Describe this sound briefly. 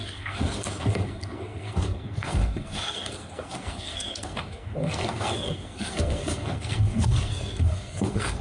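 Central Asian Shepherd puppies scuffling and scrambling on a wooden floor, with soft thumps and rustles as they paw and mouth at a hand.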